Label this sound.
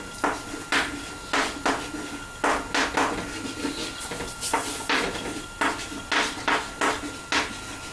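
chalk on blackboard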